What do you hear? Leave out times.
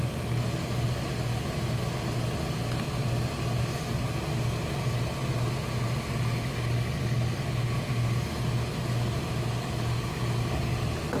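Steady low electric motor hum with a faint hiss, from running workshop machinery.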